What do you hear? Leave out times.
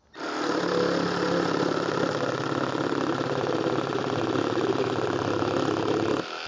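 Milwaukee M12 cordless jigsaw cutting through a softwood board.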